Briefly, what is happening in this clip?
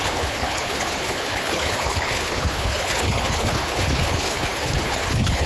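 Shallow rocky stream running over stones, a steady rush of water, with a few short low thumps.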